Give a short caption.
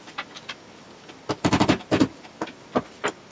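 Scattered faint metallic clicks and clinks as the parts of a disassembled Umarex Colt SAA CO2 revolver are handled.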